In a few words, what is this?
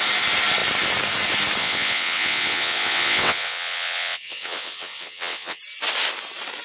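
angle grinder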